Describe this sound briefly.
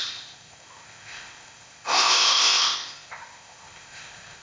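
A man breathing hard while curling a heavy barbell, about 50 kg, in a strict curl.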